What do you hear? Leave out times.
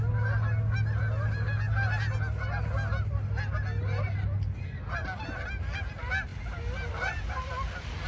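A large flock of Canada geese honking, many calls overlapping continuously as the flock flies low over the lake.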